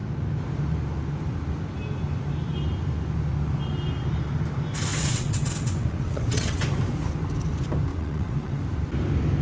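Steady low mechanical hum, with two short hissy noises about four and a half and six seconds in.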